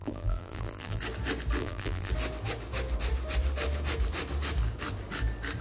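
Zucchini being grated on a handheld stainless-steel grater: quick rasping strokes, about four or five a second, starting about half a second in and stopping near the end.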